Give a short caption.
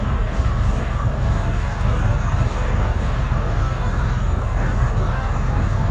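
Diesel engine of a Lonking crawler excavator running steadily at close range, a constant low drone.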